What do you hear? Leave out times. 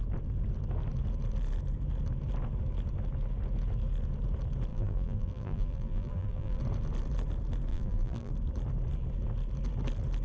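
Wind buffeting a handlebar-mounted action camera's microphone while riding a road bike, heard as a steady loud low rumble. Tyre and road noise mixes in, with scattered small clicks and knocks from bumps.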